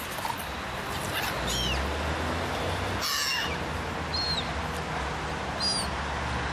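Black-headed gulls calling: a handful of short, harsh calls that drop in pitch, the loudest about three seconds in, over a steady low rumble.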